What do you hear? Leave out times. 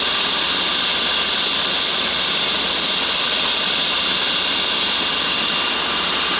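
Leonardo AW109SP helicopter's twin turboshaft engines whining loudly with the main rotor turning on the ground.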